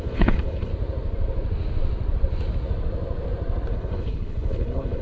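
Honda Beat automatic scooter being ridden downhill: its small single-cylinder engine running along with road noise, heard as a steady low rumble on the rider's clip-on mic.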